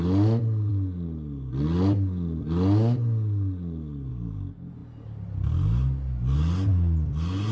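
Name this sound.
car exhaust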